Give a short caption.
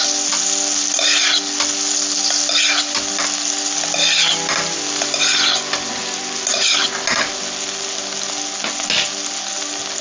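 Pork chops sizzling in hot butter and oil in a frying pan, with a metal spoon repeatedly clinking and scraping against the pan as the fat is spooned over them.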